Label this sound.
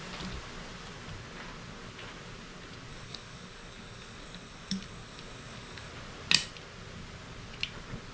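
blow dryer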